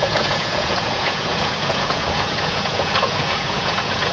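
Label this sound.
washing machine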